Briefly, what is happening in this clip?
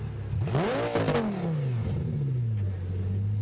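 Supercar engines revving hard in a string of short clips, among them a Lamborghini Aventador's V12 and a Mercedes G-Class AMG: again and again a sharp rev that rises and drops back, with abrupt changes from one car to the next.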